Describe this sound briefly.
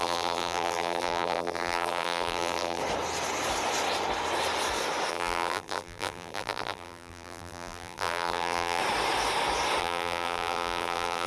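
Hose-fed propane torch burning with a steady roar as its flame is played over pine planks to char the surface.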